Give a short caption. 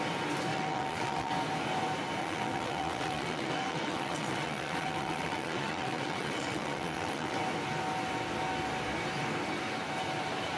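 Inside a Mark 3 passenger coach of an InterCity 125 HST running at speed: steady rolling rumble of wheels on rail with a thin steady whine.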